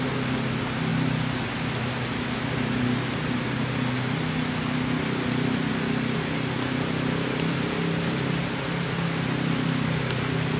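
A steady low hum made of several held low tones, with faint high chirps repeating about every half second.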